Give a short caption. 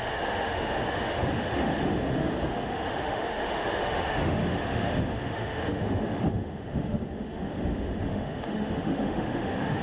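Strong thunderstorm wind and heavy rain blowing against the microphone in a loud, steady rush.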